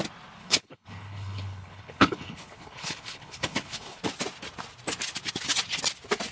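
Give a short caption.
Cardboard packing being handled and pulled out of a shipping box: rustling and scraping of cardboard with scattered sharp knocks.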